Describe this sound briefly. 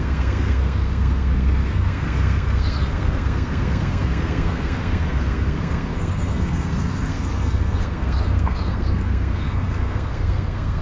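Wind buffeting the microphone in a steady low rumble, over a broad rush of wind and water along the shore.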